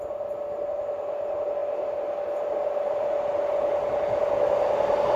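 Self-propelled rail track maintenance machine approaching on the line, its running noise and a steady high hum growing steadily louder as it nears.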